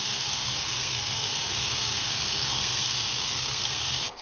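Rump steak frying in oil in a hot pan: a steady loud sizzling hiss with a low hum under it, cutting off suddenly near the end.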